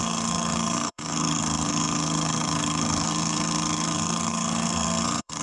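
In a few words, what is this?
hum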